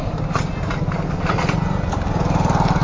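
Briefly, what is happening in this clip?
Motorcycle engine running at low revs, a steady rapid putter, with a few short clicks over it.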